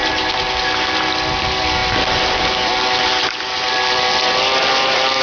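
Ansmann Lugano RC model runabout's electric Kyosho AP-29-type motor running at speed, a steady whine with several layered tones over a hiss of spray. It briefly drops about three and a half seconds in, then comes back louder.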